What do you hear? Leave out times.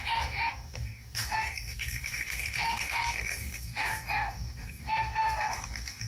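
Baby macaques squeaking briefly again and again amid scattered clicks and rustles as they tumble in a fabric hammock, over a low steady rumble.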